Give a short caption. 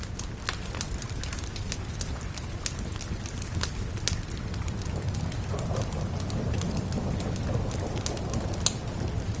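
Rain and fireplace ambience.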